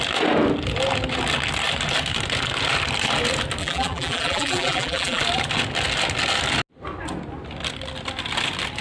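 Plastic instant-noodle packet crinkling and rustling in the hands as it is opened and the dry noodle block is taken out. The sound cuts off sharply about three-quarters through and then carries on more quietly.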